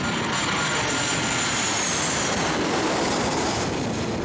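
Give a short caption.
Boeing 737 airliner passing low overhead on final approach.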